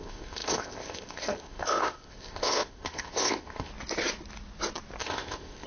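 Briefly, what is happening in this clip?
Close-up eating sounds of a cooked starfish being torn open and its meat bitten and chewed: irregular sharp cracks and crunches of the stiff skin breaking, with wet chewing in between.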